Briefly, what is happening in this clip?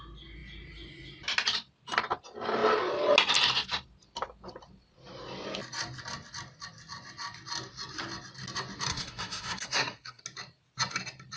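Hand file rasping along a rusty steel pruner handle, taking off rust in repeated runs of strokes broken by short pauses.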